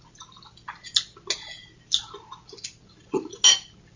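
A person chewing a mouthful of chicken tortilla soup close to the microphone: a string of short, wet mouth clicks and smacks, the loudest near the end.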